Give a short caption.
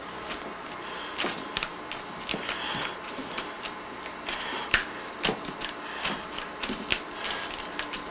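Fingertips dabbing paint onto a canvas.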